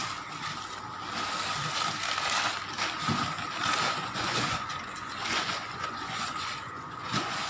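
Crumpled paper packing rustling and crinkling as paper-wrapped plants are handled and pulled out of a cardboard box, with a faint steady whine underneath.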